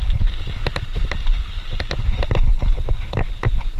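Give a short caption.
Mountain bike rolling over a rough dirt trail.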